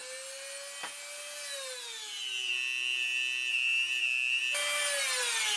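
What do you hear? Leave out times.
A small cordless rotary tool with a wire brush whines.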